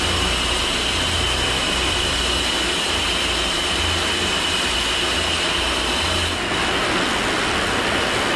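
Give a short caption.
Freewheeling ARC MT-009 rear bicycle hub ticking as the wheel coasts on a stand, its pawls clicking so fast they merge into a steady high-pitched buzz. Heavy rain hisses loudly over it.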